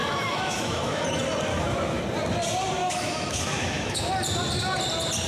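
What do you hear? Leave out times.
Basketball dribbled on a hardwood court, with the bounces echoing in a large gym over continuous crowd voices.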